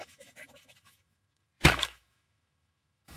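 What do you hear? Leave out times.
A knife blade slicing lengthwise through a spool of tightly wound thread: scratchy, rasping cutting strokes.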